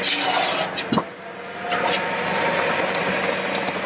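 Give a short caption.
Firewood processor running, its hydraulic splitter pushing a log round through a multi-way splitting wedge.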